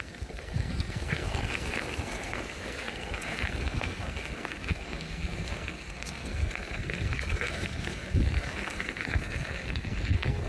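Bicycle tyres rolling over a gravel road, a continuous hiss full of small ticks from the stones, with wind rumbling on the microphone.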